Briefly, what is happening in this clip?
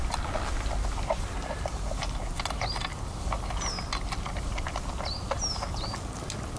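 Golden retriever lapping and smacking at a metal bowl.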